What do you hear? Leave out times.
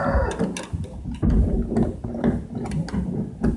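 Padlock and metal door hasp rattling and clicking as a hand works them, with irregular knocks of the wooden door.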